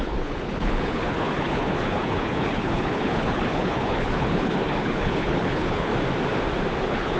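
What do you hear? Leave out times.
Steady rushing of a river, rising and falling between shots.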